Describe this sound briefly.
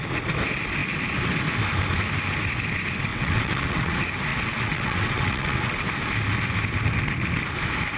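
Loud, steady freefall wind rushing over the camera's microphone during a skydive.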